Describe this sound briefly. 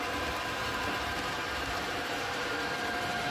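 Model trains running on the layout's track.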